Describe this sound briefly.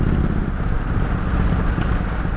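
Kawasaki VN 800 motorcycle's V-twin engine running steadily under way.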